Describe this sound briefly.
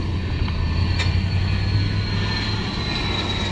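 Airport ramp noise: a steady low engine hum.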